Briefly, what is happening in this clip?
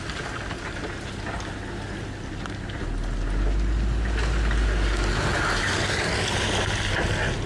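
Heavy diesel earthmoving machinery running, with frequent knocks and clatter of rocks being dumped and pushed.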